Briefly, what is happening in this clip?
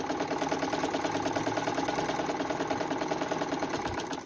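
Sewing machine running and stitching fast with a rapid, even clatter.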